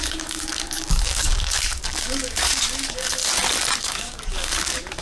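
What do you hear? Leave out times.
Foil trading-card pack wrapper being torn open and crumpled by hand, crinkling in a string of bursts, with a couple of dull knocks from handling.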